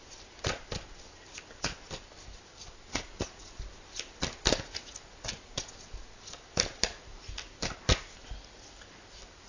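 Tarot cards being shuffled by hand: quiet, irregular taps and slaps of the cards against each other.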